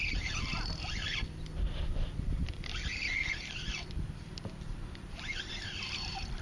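Spinning reel being cranked in three short spells while a hooked fish is reeled in, its gears giving a squeaky, chattering whir, over low rumbling handling noise.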